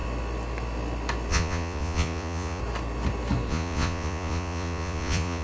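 Screwdriver and screws clicking against an LCD monitor's sheet-metal chassis as screws are backed out and handled: scattered light ticks at irregular intervals, over a steady low hum.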